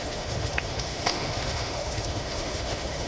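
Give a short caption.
Seasoned pork chops searing in a skillet.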